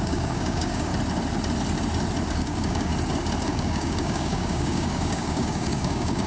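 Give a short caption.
John Deere 5310 tractor's three-cylinder diesel engine running steadily under load, driving a tractor-driven Standard TSC 513 combine harvester as it cuts and threshes paddy: a loud, continuous mechanical din.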